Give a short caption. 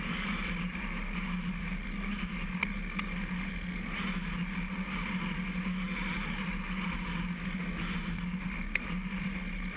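Recumbent trike rolling along a concrete trail: a steady low hum and rumble from the tyres and chain drivetrain, picked up close by a camera on the front boom.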